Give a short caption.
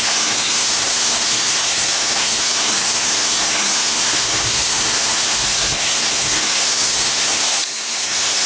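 Several thin waterfalls splashing down a rock face into a shallow rocky pool: a loud, steady rushing hiss.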